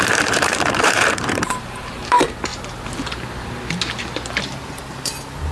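Plastic potato-chip bag crinkling as it is torn open and handled, then a single sharp clink with a short ring about two seconds in. Near the end come light crackling clicks from a plastic bottle cap being twisted off.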